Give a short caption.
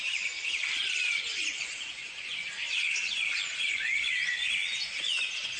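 Many small birds chirping and singing at once, a dense chorus of short high chirps.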